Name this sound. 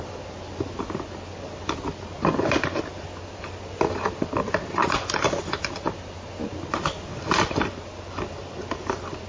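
deer antlers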